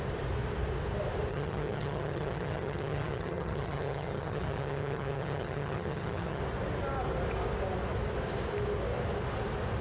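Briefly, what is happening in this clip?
Steady city street ambience: a low rumble of traffic with indistinct distant voices and a few faint high chirps.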